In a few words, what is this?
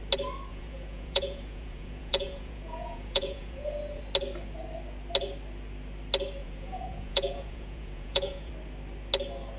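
clock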